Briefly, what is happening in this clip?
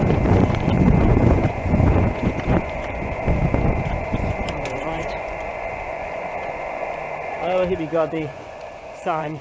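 Bicycle riding with wind and road noise on the microphone, over the radio's speaker playing faint shortwave band audio with indistinct voices and steady tones.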